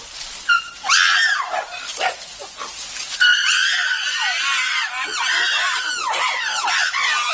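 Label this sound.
chimpanzee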